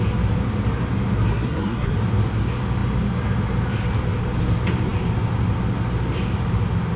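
Steady low mechanical hum of room noise, with a few faint ticks.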